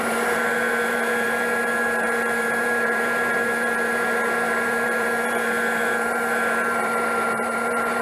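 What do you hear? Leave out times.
Performax drum sander running with its dust collector, sanding dog-bone shaped cutouts as they feed through.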